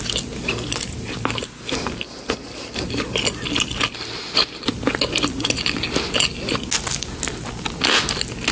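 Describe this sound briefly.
Close-miked eating of a pepperoni pizza cone: an irregular run of crunchy bites and chewing.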